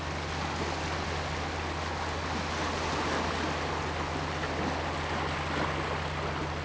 Huxi Township, Penghu County - waves and Tide
At the beach, sound of the Waves
Zoom H2n MS+XY
Huxi Township, Penghu County, Taiwan, 21 October 2014